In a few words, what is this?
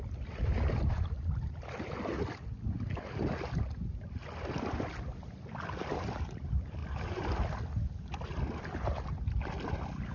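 water splashing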